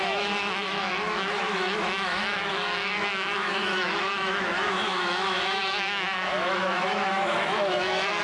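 Several two-stroke motocross bikes racing, their engines revving up and down and overlapping.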